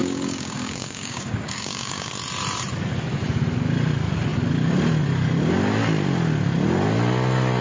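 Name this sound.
motor scooter exhaust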